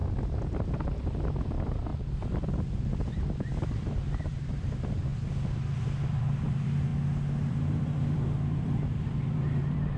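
Motorboat engine running steadily, its hum growing stronger about halfway through, with wind buffeting the microphone and water rushing past.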